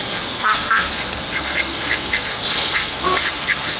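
Call duck quacking: two short, loud quacks about a second in, then a string of faint, soft calls.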